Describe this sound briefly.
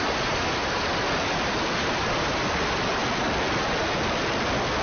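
Steady rush of wind noise on the microphone of a 100cc two-stroke laydown racing kart at speed.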